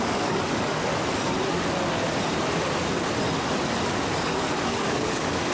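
Churning whitewater rushing down the channel of a river-rapids raft ride, a steady loud rush of water.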